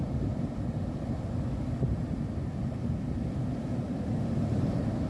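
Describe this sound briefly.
Sea surf surging and breaking over a rocky shore, a steady rumbling wash, with wind buffeting the microphone.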